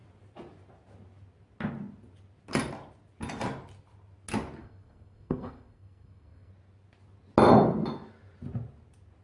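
Metal parts of a motorcycle rear shock absorber being handled and set down on a wooden workbench: a string of separate clinks and knocks about a second apart, the loudest a heavier knock about seven and a half seconds in.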